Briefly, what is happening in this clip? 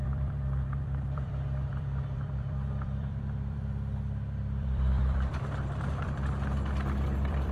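Komatsu D20A crawler bulldozer's diesel engine running steadily.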